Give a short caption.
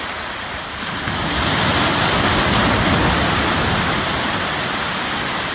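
Small waves washing up a shallow sandy beach.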